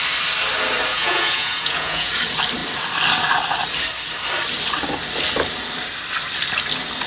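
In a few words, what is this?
faucet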